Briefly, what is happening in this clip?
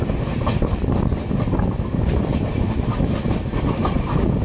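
Express passenger train running at speed, heard from on board.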